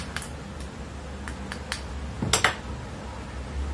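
Light metal clicks and taps of tools and ceiling-fan parts being handled at a workbench, with a louder metallic clatter about two and a half seconds in, over a low steady hum.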